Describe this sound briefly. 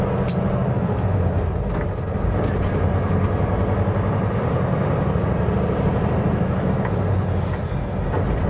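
Semi truck's engine running with steady road noise, heard from inside the cab.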